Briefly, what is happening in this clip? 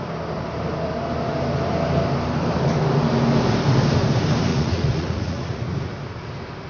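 A passing vehicle.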